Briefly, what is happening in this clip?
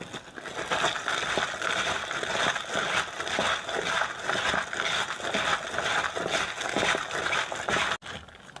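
Crinkling of a plastic bag worn as a glove and crunching of diced daikon radish and coarse salt as they are tossed and kneaded together in a bowl. This is salting the radish to draw its water out.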